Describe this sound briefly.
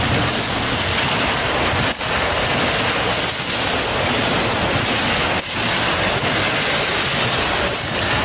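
Double-stack intermodal freight train rolling past close by: a loud, steady rumble and rattle of steel wheels on rail, with a few short dips in the noise.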